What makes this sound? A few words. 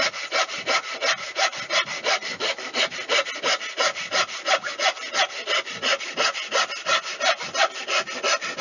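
handsaw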